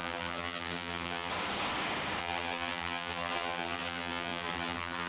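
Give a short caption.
Steady outdoor background noise, a dense rumble and hiss typical of distant traffic, with a few faint short high tones.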